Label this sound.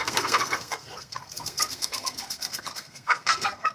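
chicken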